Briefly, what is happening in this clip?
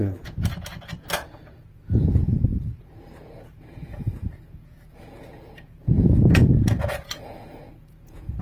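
Sharp metallic clicks and taps from handling an AR-15 lower receiver and working its newly fitted extended bolt catch, in small clusters, with several dull handling thumps.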